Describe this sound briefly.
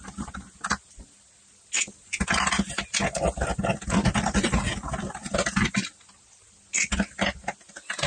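Hand work on a Dyson cordless stick vacuum's plastic cleaner head as its Torx screws are undone with a T8 screwdriver: scattered sharp clicks and knocks, with longer stretches of scraping and rattling plastic.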